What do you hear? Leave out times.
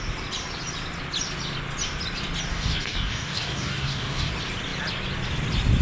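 Steady road noise heard from a moving bicycle, with a low hum.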